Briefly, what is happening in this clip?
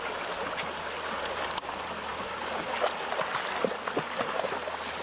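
Shallow rocky stream running and trickling over stones, a steady sound of flowing water with a few short ticks over it.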